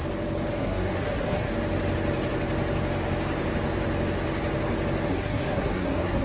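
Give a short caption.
Motor boat engine running steadily under way, with the rush of the wake and wind.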